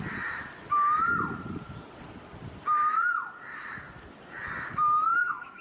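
Asian koel (Indian koel) calling three times, about two seconds apart. Each call is a short whistled note that rises and then drops away sharply.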